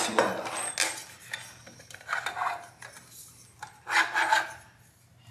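Metal parts of a Woodbridge freestanding tub filler being handled: rubbing and scraping with light metallic clinks, in four short bursts.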